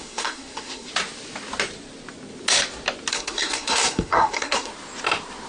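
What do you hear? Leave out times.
Irregular light wooden clicks and taps from a small wooden box being handled.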